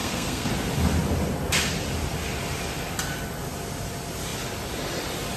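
HSG TL660S laser tube cutter working a large steel pipe held in its chucks: a steady hiss of machine noise with a low rumble about half a second in. A sharp click comes about one and a half seconds in and a fainter one a second and a half later.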